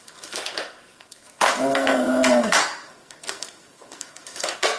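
Plastic LEGO Duplo bricks clicking and clacking against each other and a baseplate as a child builds, in scattered single knocks. About one and a half seconds in there is one loud pitched sound lasting about a second, its pitch dropping at the end.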